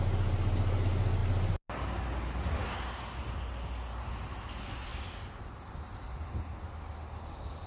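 Loud rushing of a muddy flash flood with a deep rumble, cut off abruptly just under two seconds in. Then a quieter, steady rush of wind on the microphone over open ground, swelling a little twice before settling lower.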